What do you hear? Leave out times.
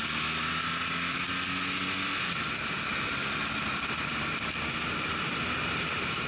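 Motorcycle engine running under way, with steady wind and road noise.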